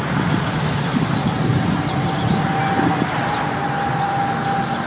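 Distant jet engines of a Boeing 787-8 airliner running on the runway: a steady low rumble with a thin steady whine above it.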